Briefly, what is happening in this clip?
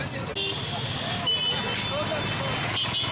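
Crowd hubbub on a street, many voices talking at once over a dense rumble of vehicle engines.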